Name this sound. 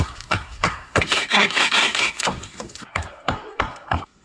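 wooden poles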